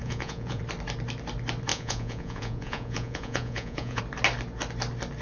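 A tarot deck being shuffled and handled in the hand: a quick, irregular run of crisp card clicks and slaps.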